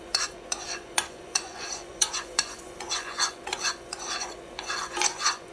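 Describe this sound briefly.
Chopped garlic sizzling in hot oil in a nonstick frying pan.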